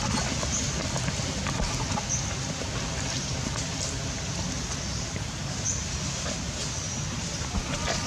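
Outdoor ambience: a steady low background rumble with scattered sharp clicks and rustles as long-tailed macaques move over dry leaves on bare ground, and faint short high chirps now and then.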